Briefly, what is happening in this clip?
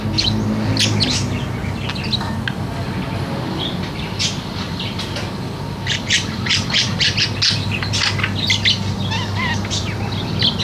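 Budgerigar chattering and warbling in runs of quick, short high chirps, in about three spells with pauses between, over a steady low hum.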